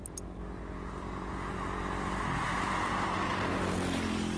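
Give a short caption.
Diesel engine of a Hino 500 container truck approaching and passing at close range.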